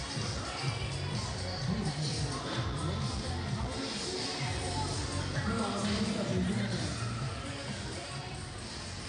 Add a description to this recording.
Koninginnekermis, Den Haag. The 'Queens fair', an annual fair that takes place around Queens day (April 30th)